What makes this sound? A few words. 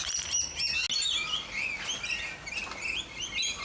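spray can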